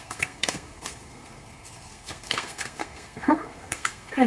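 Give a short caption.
A tarot deck being shuffled by hand.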